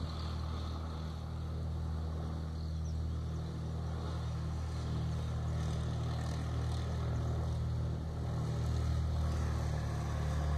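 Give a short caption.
Cessna 172 light aircraft's piston engine and propeller running at taxi power.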